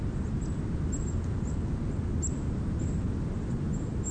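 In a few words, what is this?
birds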